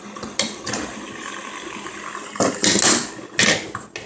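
Plastic fidget spinners clicking and knocking against a glass tabletop: a couple of faint clicks, then several sharp knocks close together past the halfway mark.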